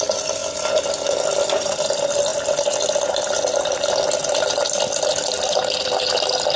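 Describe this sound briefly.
A few clanks of metal pots.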